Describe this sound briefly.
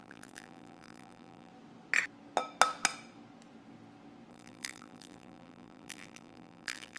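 Eggs cracked one after another against the rim of a glass bowl: a series of sharp taps with a short glassy ring, often two or three close together, over a faint steady hum.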